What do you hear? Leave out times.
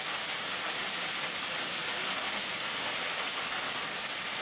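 Small mountain waterfall splashing down over rocks: a steady rush of falling water that shifts abruptly in tone several times.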